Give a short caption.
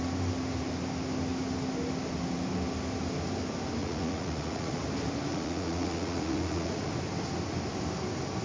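Inside a moving MTR M-Train carriage: a steady rumble and hiss of the running train and its ventilation.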